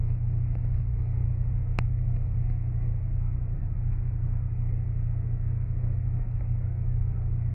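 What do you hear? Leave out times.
Steady low rumble of a car engine idling.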